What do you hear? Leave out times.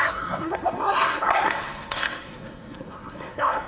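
Several girls' voices shouting on a field hockey pitch.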